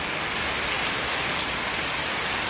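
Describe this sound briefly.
Steady rain falling on the forest's leaves: an even hiss with scattered sharper drip ticks.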